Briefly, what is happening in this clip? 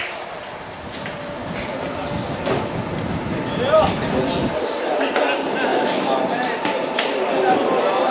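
Distant voices of football players talking and calling out across the pitch.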